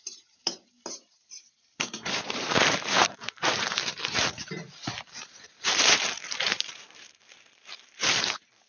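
Plastic bag crinkling and rustling close to the microphone, in loud irregular bursts starting about one and a half seconds in and stopping shortly before the end.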